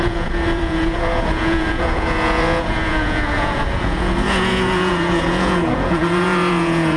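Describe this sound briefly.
Porsche 911ST's air-cooled flat-six heard from inside the cockpit at full racing effort.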